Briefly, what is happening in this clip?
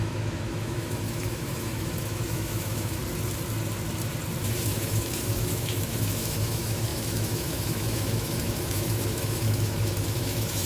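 Floured Spanish mackerel (samchi) steaks sizzling loudly as they pan-fry in a stainless steel frying pan.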